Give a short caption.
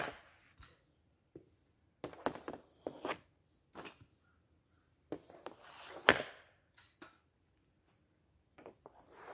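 Ice hockey stick shooting pucks off a plastic shooting pad.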